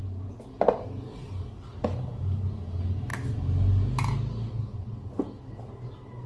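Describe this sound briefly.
A 4-16x44 BSA air rifle scope being turned over and handled: about six scattered clicks and knocks.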